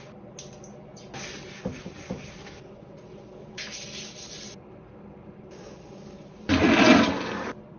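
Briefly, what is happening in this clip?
Household cleaning sounds in quick succession.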